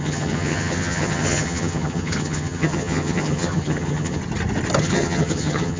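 Steady low rumble and wash of a small fishing boat at sea, with a few faint clicks and knocks.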